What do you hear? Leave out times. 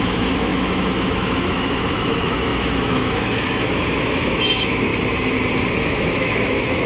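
Caterpillar E120B hydraulic excavator's diesel engine running steadily while the machine works its boom and arm.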